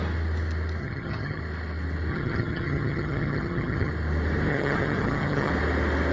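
Telehandler engine running with a steady low hum, growing louder about four and a half seconds in.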